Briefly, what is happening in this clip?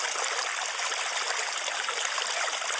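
Steady rain, an even hiss of falling water that never lets up.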